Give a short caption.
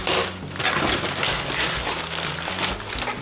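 Cardboard box being torn open by hand: packing tape ripping and cardboard flaps and plastic wrapping rustling and crackling.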